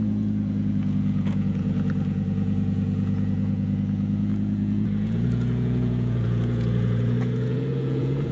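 Lamborghini Huracán's V10 engine running as the car rolls by at low speed: a steady low drone that steps up in pitch about four and a half seconds in and keeps climbing slowly as the car pulls away.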